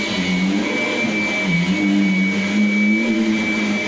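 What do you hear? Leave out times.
Vacuum cleaner running on carpet, a steady motor hum with a thin high whine over it. The hum wavers in pitch as the head is pushed back and forth over the pile.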